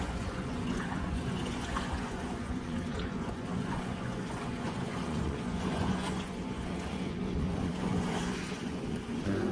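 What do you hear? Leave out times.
Wind buffeting the microphone on open water, with a steady low motor hum from a boat underneath that shifts pitch a couple of times.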